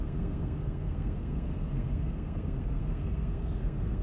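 Steady low rumble and hum of room background noise, with no speech.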